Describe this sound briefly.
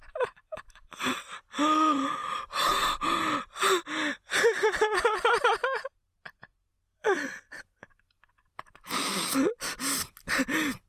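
A person's voice making wordless sounds.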